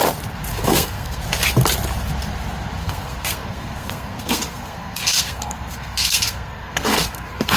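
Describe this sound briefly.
Plastic leaf rake scraping through coop litter in short, irregular strokes, about ten in all.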